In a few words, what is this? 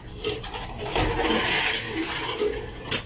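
metal clinks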